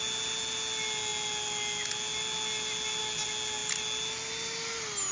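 Dremel rotary tool running a polishing bit at full speed: a steady high whine that winds down with falling pitch about four and a half seconds in. Two brief clicks come at about one and a half and three and a half seconds in.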